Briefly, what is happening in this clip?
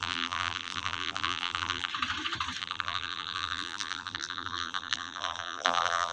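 Swaraj tractor's diesel engine working, with a steady rattle of repeated clicks.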